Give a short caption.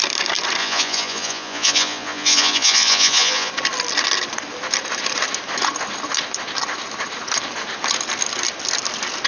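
Small metal screws clinking and rattling as they are picked from a pile on a wooden table and fitted into the Prusa i3 MK3's aluminium frame plates and extrusions.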